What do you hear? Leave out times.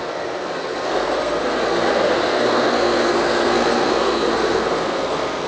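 Massey Ferguson 8480 tractor's six-cylinder diesel working on a silage clamp, its engine note rising and falling as it drives up and back over the heap of chopped grass.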